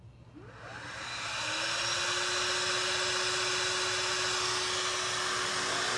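A click, then a Miele Triflex HX1 cordless stick vacuum's motor spins up over about a second and runs steadily for about five seconds. It is switched off near the end and winds down, a bench test run with the dust cup still off.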